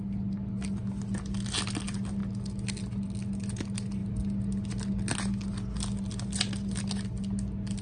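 A foil trading-card pack being torn open and crinkled by hand, in irregular crackles and rips.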